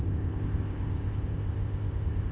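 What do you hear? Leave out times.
Coach bus engine and road noise heard from inside the cabin while driving on a highway, a steady low drone with vehicle horns sounding.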